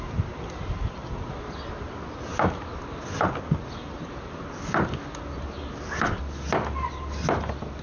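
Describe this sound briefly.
Chef's knife slicing a peeled raw potato on a wooden cutting board.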